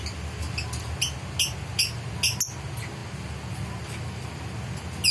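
A caged lovebird chirping in strong breeding condition. It gives a run of short, sharp, high chirps in the first three seconds, then one louder, longer call a little after five seconds, over a steady low hum.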